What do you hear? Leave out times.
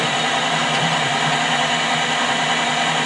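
Metal lathe running steadily while cutting a thread: a continuous machine hum of several steady tones over a hiss, unchanging throughout.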